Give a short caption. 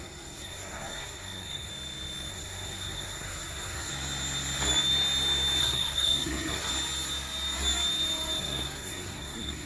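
Mikado Logo 600 electric RC helicopter in flight: a steady high whine over the rush of the rotor blades, getting louder and quieter as it flies about.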